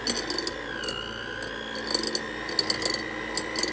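Electric hand mixer running steadily, a whine with a slight dip in pitch about a second in, its beaters shredding cooked chicken breast in a glass bowl. Short clicks and clatter come now and then as the beaters knock the bowl.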